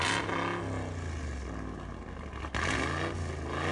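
Ram Rebel TRX concept truck's supercharged V8 revving through its side-dump exhaust: a deep, loud rumble blipped up near the start and again a little past halfway.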